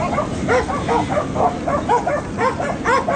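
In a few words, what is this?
dog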